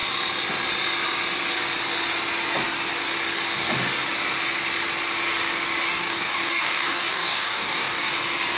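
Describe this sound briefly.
Corded electric sheep-shearing clippers running continuously while shearing a sheep's fleece: a steady motor whine that dips slightly in pitch a couple of times.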